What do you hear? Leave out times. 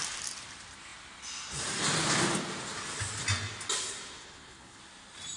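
Vertical packing machine with its multihead weigher working.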